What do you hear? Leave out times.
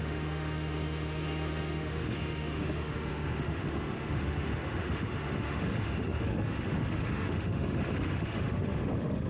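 Wind buffeting the microphone of a moving motorbike, over the steady hum of its engine.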